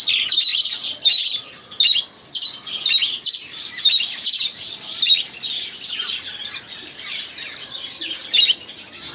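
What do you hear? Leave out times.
A flock of caged budgerigars chirping and chattering.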